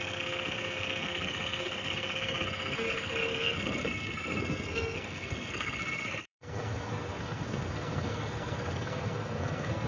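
Auto-rickshaw engine running steadily as it drives, heard from inside the passenger compartment, a rumble with a steady whine over it. A few short horn beeps come between about three and five seconds in, and the sound cuts out for a moment about six and a half seconds in.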